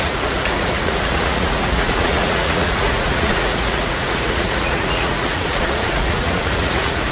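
Steady rain falling in a storm: an even, unbroken hiss with no single drops or thunder standing out.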